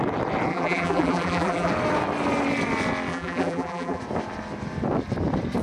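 T-28 Trojan propeller plane flying past, its engine note falling in pitch through the middle as it goes by.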